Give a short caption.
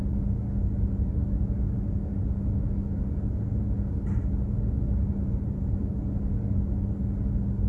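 Steady low rumble of a container ship under way, with a constant droning hum from its engine and machinery.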